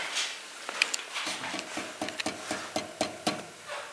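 Porcelain pestle working rock fragments in a porcelain mortar: a run of sharp clinks, about four a second, starting about a second in, each with a short ring from the porcelain.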